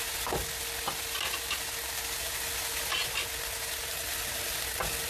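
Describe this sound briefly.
Sautéed vegetables sizzling in a nonstick skillet as a silicone spatula stirs them.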